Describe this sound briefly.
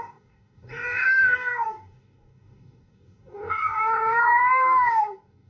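Ragdoll cat meowing close up: three drawn-out meows, the third the longest and loudest.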